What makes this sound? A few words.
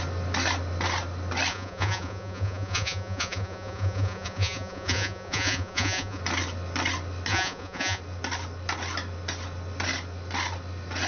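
spatula scraping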